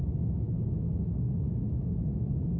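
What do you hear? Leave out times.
Loud, steady low roar of a Boeing 787-9's Rolls-Royce Trent 1000 turbofan running in reverse thrust on the landing roll, with the thrust reverser open, mixed with the rumble of the landing gear on the runway, heard inside the cabin.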